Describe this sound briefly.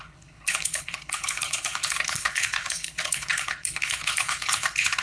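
Fast typing on a backlit computer keyboard.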